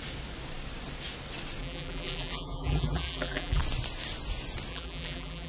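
Soft handling noises from a small gel-polish bottle being turned and handled in the fingers, with a sharp click nearly two and a half seconds in and a louder knock about three and a half seconds in. Otherwise near silence.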